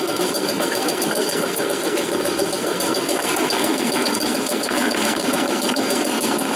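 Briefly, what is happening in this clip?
Potter's wheel spinning with a steady, rapid mechanical rattle while wet clay is thrown on it. A few short spells of high chirping come and go over it.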